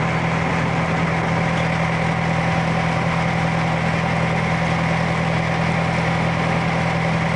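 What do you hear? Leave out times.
Motorboat engine running steadily at a constant speed, heard from on board, with an unchanging hum.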